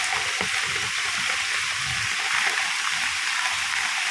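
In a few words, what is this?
rain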